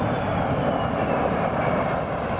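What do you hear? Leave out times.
Four turbofan engines of a C-17 Globemaster III at take-off thrust.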